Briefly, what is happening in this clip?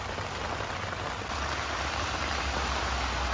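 Steady rain falling on a rooftop tent's fabric, heard from inside the tent.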